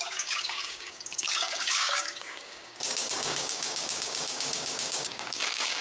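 Water poured from a glass pitcher into a saucepan, then a gas stove burner being lit: rapid, even igniter clicking with the hiss of the gas catching, starting about two and a half seconds in. A plastic packet rustles near the end.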